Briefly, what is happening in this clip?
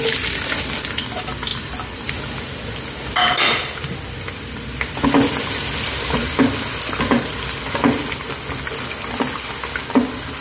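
Sliced onions sizzling steadily as they fry in hot oil in a granite-coated pot.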